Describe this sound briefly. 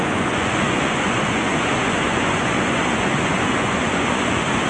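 Whitewater of a mountain stream cascading over boulders and small falls: a loud, steady rush of water that does not change.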